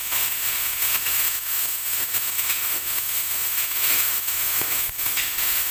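Chopped garlic chives sizzling in hot oil in an aluminium wok, stirred with a spatula that scrapes along the pan now and then. The sound drops out briefly near the end.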